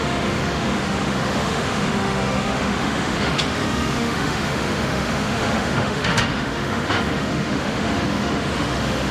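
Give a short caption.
Diesel engine of a backhoe loader running steadily over the constant rush of muddy floodwater and rain, with a few short knocks.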